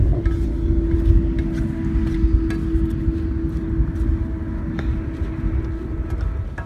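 Wooden spatula stirring food in a frying pan on a portable gas stove, with scattered light taps and scrapes against the pan. Wind rumbles on the microphone, and a steady drone runs underneath, stopping near the end.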